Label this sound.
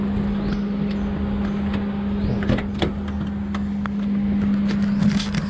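car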